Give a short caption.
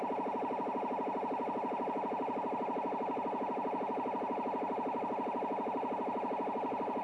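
Bubble jammer on shortwave: a jamming carrier swung rapidly back and forth in frequency on the foreign station's channel, making a steady, loud, warbling siren-like noise.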